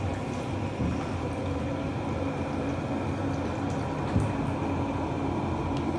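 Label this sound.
room tone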